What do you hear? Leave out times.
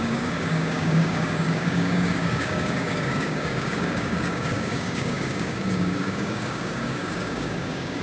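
Märklin H0 model trains running: a steady whirring of small electric locomotive motors and wheels on the track, with a faint hum that shifts in pitch now and then.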